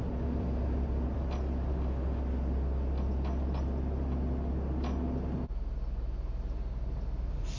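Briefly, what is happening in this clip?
A tow truck's engine running with a steady low rumble as it moves through a parking lot.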